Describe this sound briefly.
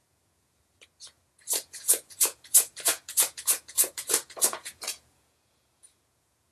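A deck of reading cards shuffled by hand.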